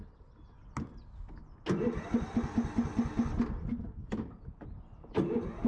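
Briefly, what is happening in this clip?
Lawn tractor's electric starter cranking the engine in three tries.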